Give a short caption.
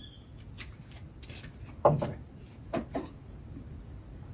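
Steady chorus of forest insects, a continuous high buzzing. Scattered sharp knocks and thumps break in now and then.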